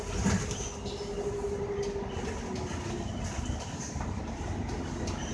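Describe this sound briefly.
Scania K310UD double-decker bus on the move, heard on board: a steady engine and road rumble with light rattles from the body. Early on a high whine slides down and fades.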